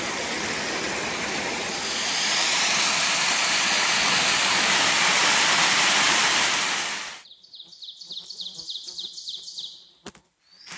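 Water running over rocks in a small woodland stream, then splashing down a small waterfall, a steady rush that grows louder about two and a half seconds in. The water cuts off abruptly near the end, leaving quiet woods where a bird chirps repeatedly and a couple of sharp clicks follow.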